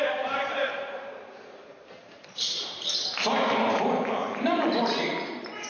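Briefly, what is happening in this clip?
Basketball bouncing on a hardwood gym floor during play, with players and spectators calling out, all echoing in a large gymnasium.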